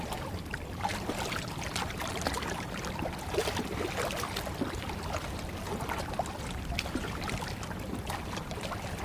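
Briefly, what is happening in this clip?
Seawater sloshing and trickling against concrete breakwater blocks, with scattered small clicks and knocks.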